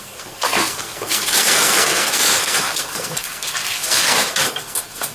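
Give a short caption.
Hands and a dip net rummaging through wet mud, soggy debris and shallow leftover water: irregular squelches, small splashes and rustles of wet sheeting, with scattered small knocks.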